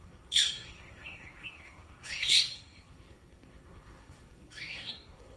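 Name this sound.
parrot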